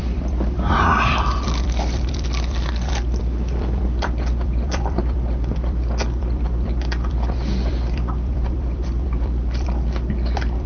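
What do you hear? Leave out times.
Close-up chewing of oily pan-fried Korean chive pancake (buchimgae), with many small irregular clicks and crunches as it is bitten and chewed.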